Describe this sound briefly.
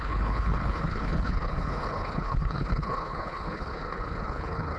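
Paramotor engine and propeller running steadily in flight, the pitch rising and falling slightly.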